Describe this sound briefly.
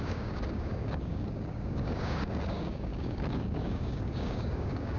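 Wind buffeting the microphone of a camera carried by a skier descending at speed: a loud, steady rumble. Short swells of hiss, typical of ski edges scraping packed snow at the turns, come and go over it.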